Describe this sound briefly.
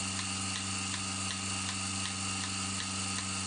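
Milking machine running: the vacuum pump motor hums steadily while the pulsator ticks in an even rhythm as the cow is milked.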